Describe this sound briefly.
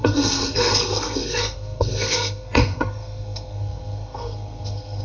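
Wooden spoon scraping across the bottom of a nonstick pot through a thin layer of melted ghee, two rasping strokes.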